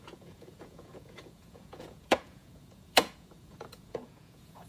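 Handling noise: scattered soft clicks and taps as hands work on the hair and handle the camera close to the microphone, with two sharp, louder clicks a little past halfway.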